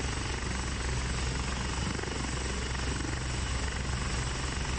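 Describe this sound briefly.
Airbus H175 helicopter's twin Pratt & Whitney PT6C-67E turboshaft engines running steadily on the ground with the main rotor turning. A steady high turbine whine sits over a low drone.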